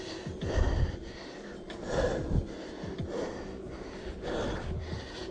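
A cyclist breathing hard while pedalling, a heavy breath every second or so, over a low rumble.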